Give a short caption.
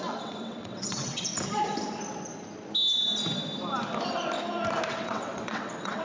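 Indoor basketball game in a large echoing hall: players shouting and calling to each other, and the ball bouncing on the wooden floor.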